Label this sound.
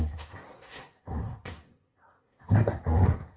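dog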